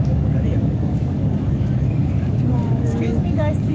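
Steady low rumble of road traffic, with a few people in the crowd calling out near the end.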